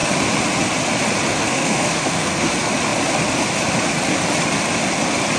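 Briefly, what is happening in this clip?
Mountain river flowing steadily: an even, unbroken rush of running water.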